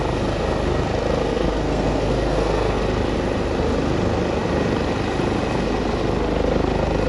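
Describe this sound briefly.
Airbus H145 twin-engine helicopter taking off and climbing away: a steady rotor and turbine noise.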